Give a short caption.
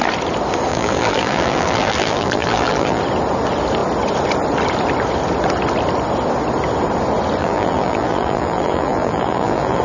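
Steady rush of a shallow river, with splashing and sloshing as a person wades and moves a plastic basket through the water.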